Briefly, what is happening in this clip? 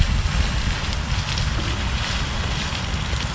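Wind rumbling on the camera microphone, over a steady rushing hiss from a fountain's water jet.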